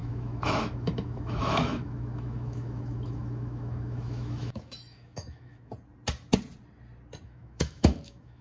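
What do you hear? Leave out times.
Knife chopping garlic cloves on a cutting board.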